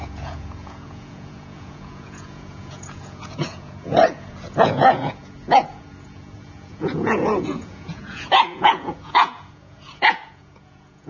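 A puppy barking: short, sharp barks that start about three and a half seconds in and come in quick runs, with a longer, lower growl in the middle.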